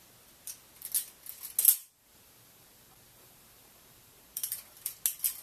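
Balisong (butterfly knife) being flipped: its metal handles clatter and click against each other and the blade in two quick runs. Each run ends with the loudest click as a handle is caught.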